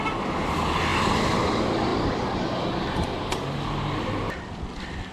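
Steady rushing wind and road noise on a camera mounted on a moving road bike ridden in a group; it drops off suddenly about four and a half seconds in.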